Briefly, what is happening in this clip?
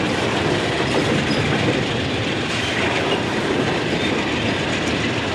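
Container freight cars rolling past close by: a steady rumble of steel wheels with clickety-clack over the rail joints and occasional squeal.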